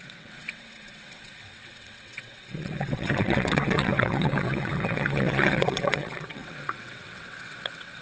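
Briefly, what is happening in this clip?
Scuba diver breathing through a regulator underwater.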